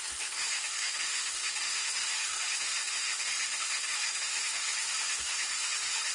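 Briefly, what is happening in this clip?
Honda TRX300EX single-cylinder four-stroke engine being turned over on its electric starter with starting fluid, a steady churning crank with rapid, even pulses that does not catch. Its low compression, about 35 PSI dry, keeps it from firing.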